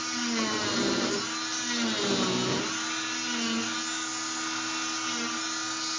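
Oscillating cast saw and its dust vacuum running with a steady high whine. The pitch sags twice, about a half and two seconds in, as the blade bites into the fiberglass cast.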